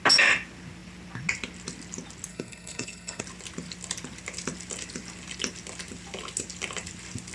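Pale ale poured from a glass bottle into a steel pot of soup ingredients and water, fizzing and trickling in a run of fine crackles from about one and a half seconds in. A brief loud hiss comes about half a second in.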